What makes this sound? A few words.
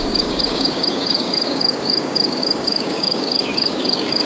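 cricket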